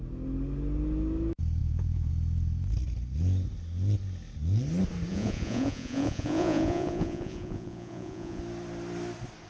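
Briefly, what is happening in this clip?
Audi RS4 B5's 2.7-litre twin-turbo V6 accelerating hard through the gears: the revs climb steadily and drop back at each upshift, over several clips joined by sudden cuts.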